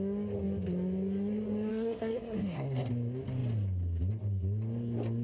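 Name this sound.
race car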